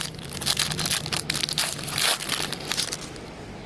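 A stack of trading cards being slid and flipped through by hand close to the microphone: a dense, crackly rustle that stops about three seconds in.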